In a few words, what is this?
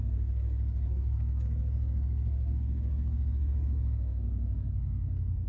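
car engine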